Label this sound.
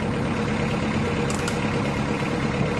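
ATV engine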